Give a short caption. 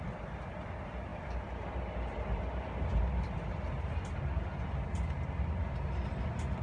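Cabin noise of an electric passenger train running along the line: a steady low rumble with faint scattered clicks and rattles.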